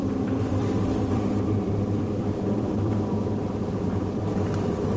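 A faint, steady low hum with hiss, and a few tiny clicks.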